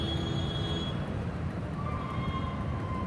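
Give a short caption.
A small toy-car merry-go-round turning, giving a steady low rumble.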